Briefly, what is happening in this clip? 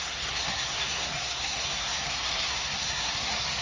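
Vertical band sawmill running steadily, its blade ripping a long mahogany timber lengthwise as the log is pushed through by hand: an even machine hum with the hiss of the cut over it.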